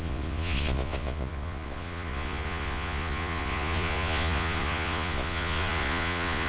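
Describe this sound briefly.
Fire pumper truck's Cummins diesel engine idling steadily, a low, even rumble.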